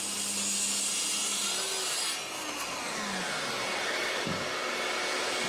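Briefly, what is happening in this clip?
Bosch plunge track saw crosscutting a sheet board.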